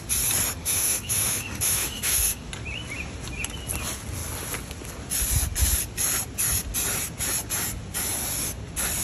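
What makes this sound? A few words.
spray can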